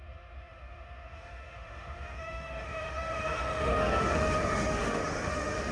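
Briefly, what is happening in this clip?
Diesel freight train passing.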